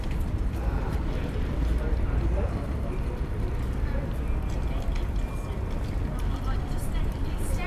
Town Hall, Reading, UK - The clock strikes six
This is the sound of the Town Hall Clock striking six. I was walking home after a day of recording in Oxford, and I noticed that there was a little time to set up microphones ahead of the hour striking. I attached two omni-directional microphones to a bicycle frame with velcro, and settled in to listen to my town. This area is pedestrianised, but there is a fairly large bus route passing through to the side of it... so you can hear the buses and taxis, but lots of lovely bikes as well, and people walking, and the festive feeling and laughter at the end of the working day in the town, in summer.